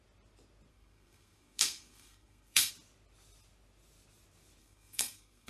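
Glued balsa joints cracking as a spatula pries two glued-together fuselage sides apart. There are two sharp, loud cracks about a second apart, a third a few seconds later, and a fainter one just after it.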